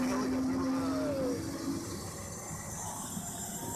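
Helicopter turbine engine running on the helipad: a steady low hum over a rumble. About halfway through the hum stops, and near the end a fainter, higher whine slowly rises.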